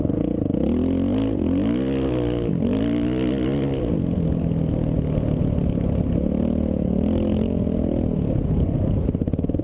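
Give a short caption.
Dirt bike engine heard from on board while riding a dirt trail, revving up and dropping back again and again as it shifts and rolls off, with bursts of rattling over rough ground.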